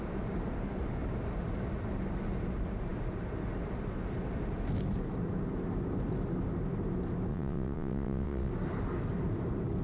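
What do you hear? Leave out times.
Car driving at a steady pace, heard from inside the cabin: a continuous low rumble of engine and tyres on the road. A few faint, brief noises come and go over it.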